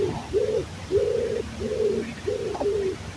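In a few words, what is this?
cooing call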